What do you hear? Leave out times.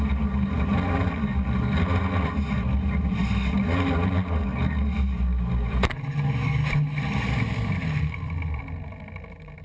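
Six brushless motors and 12-inch propellers of a hexacopter running in flight, a steady loud drone heard from the onboard camera.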